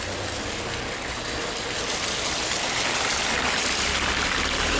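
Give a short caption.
Street traffic on a wet, slushy road.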